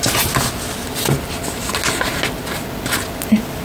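Sticker sheets of paper being handled and shuffled on a table: faint rustles and about seven light, separate taps and clicks.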